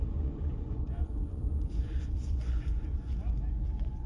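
A steady low rumble with faint rustling above it.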